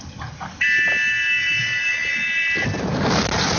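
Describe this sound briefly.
Low rumble of a running excavator with a few knocks.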